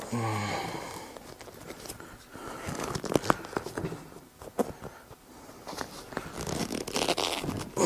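New seat cover being pulled and stretched over a bucket seat's frame, its material rubbing and rustling against the seat, with a few sharp clicks.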